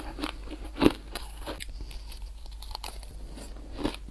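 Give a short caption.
Crunching and chewing of powdery frozen grape- and banana-flavoured ice.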